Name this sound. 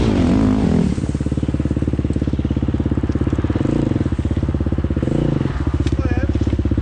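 dirt bike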